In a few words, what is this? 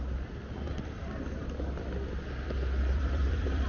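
street ambience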